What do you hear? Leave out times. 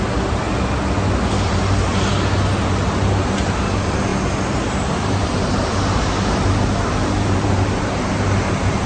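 Road traffic on a city street: cars and other motor vehicles running by in a steady drone.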